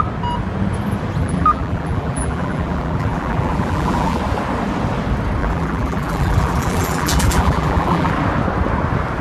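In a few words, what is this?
traffic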